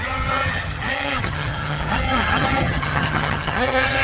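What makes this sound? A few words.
RC nitro engine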